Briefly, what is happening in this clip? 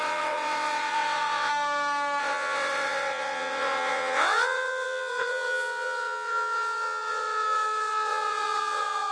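Fire engine siren wailing, its pitch falling slowly.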